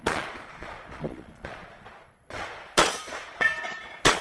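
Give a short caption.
Smith & Wesson M&P Pro 9mm pistol fired mostly in quick pairs, in strings broken by short pauses for movement and reloads. After some shots there is a brief metallic ring, typical of steel targets being hit.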